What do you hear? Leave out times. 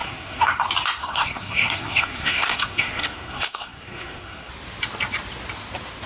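Metal clinks and light knocks from steel lathe change gears being handled and fitted onto the gear train.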